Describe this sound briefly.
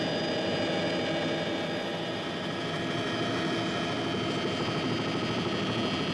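Tour helicopter's turbine engine and rotor heard from inside the cabin: a steady, loud whine of many held tones over the rotor's noise.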